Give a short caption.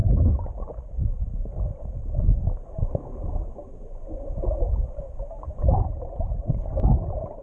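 Muffled underwater sound of moving water heard through a waterproof camera housing, with many irregular low thumps.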